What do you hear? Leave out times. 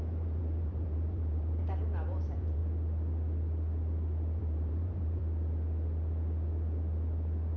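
Electromagnetic-field amplifier sonifying a khipu antenna of copper thread and alpaca wool.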